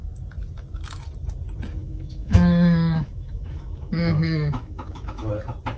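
A crunchy bite into a crisp homemade sourdough herb cracker about half a second in, then crisp crunching as it is chewed. Two hummed "mmm"s of approval, the loudest sounds, come in the middle.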